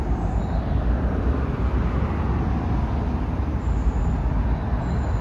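Road traffic crossing the bridge overhead: a steady rumble of tyres and engines that swells and eases as vehicles pass.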